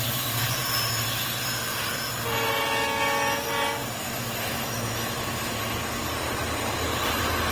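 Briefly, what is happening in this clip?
Indian Railways EMD WDP-4D two-stroke diesel locomotive passing close with its passenger train, its engine running with a loud, steady deep drone.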